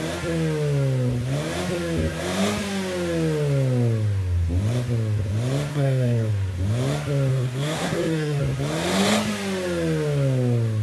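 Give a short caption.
2016 Mazda 3's engine free-revving in park through an aftermarket catback exhaust with dual tips.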